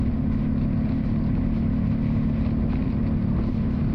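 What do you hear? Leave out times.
A car driving at a steady speed on a paved road: a constant engine drone with tyre and road noise, unchanging throughout.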